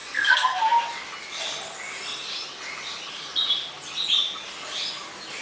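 Rufous treepies calling as a pair: a loud call falling in pitch about half a second in, then two short high calls around the middle, over fainter bird chirping.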